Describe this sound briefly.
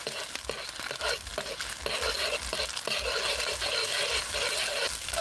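An egg sizzling and frying in hot oil in a carbon steel wok, with a metal ladle scraping and clicking against the pan as the egg is stirred and scrambled.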